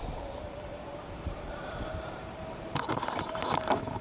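Handling noise close to the microphone: a quick run of sharp clicks and knocks in the last second as a freshly caught small snakehead is held up by hand. Before it, a faint, wavering distant hum over steady outdoor background.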